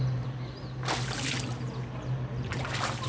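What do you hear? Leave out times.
Water splashing and sloshing at the pond's edge as a caught fish is put back into the water.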